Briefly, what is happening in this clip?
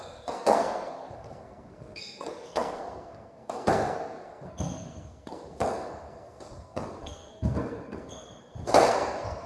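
Squash rally.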